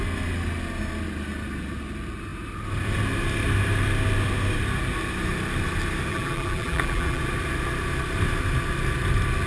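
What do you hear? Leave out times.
Motorbike engine running steadily on the move, with wind noise over the camera.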